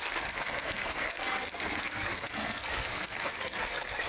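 Large crowd applauding, a steady hiss of many hands clapping.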